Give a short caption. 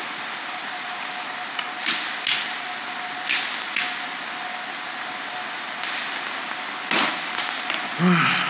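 Scattered sharp clicks and knocks at uneven intervals, about twenty of them, over a faint steady tone.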